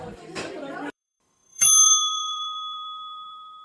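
A small bell struck once, just under two seconds in: a single bright ding whose tone rings on and fades away over about two seconds. Before it, faint pub chatter is heard briefly and then cuts off.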